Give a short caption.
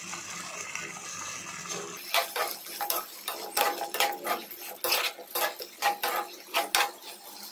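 A spoon clattering and scraping in a nonstick frying pan as vegetables in sauce are stirred, in two runs of quick clicks and knocks.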